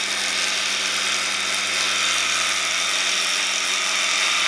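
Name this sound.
water pump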